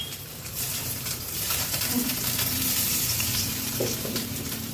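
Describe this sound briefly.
Marinated small fish sizzling as they shallow-fry in hot oil in an iron kadai.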